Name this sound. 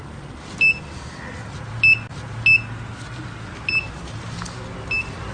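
water detector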